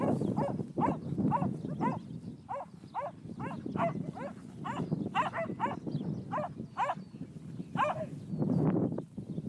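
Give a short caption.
Alpacas giving their alarm call.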